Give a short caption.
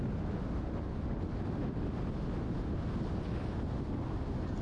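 Steady rushing wind and road noise from a car being driven, with no changes or separate events.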